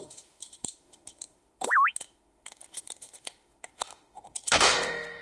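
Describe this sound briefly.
Plastic toy train engine pushed along a tabletop.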